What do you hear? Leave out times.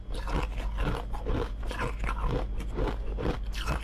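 Thin slabs of ice coated in matcha powder being bitten and chewed: dense, continuous crunching and cracking, over a steady low hum.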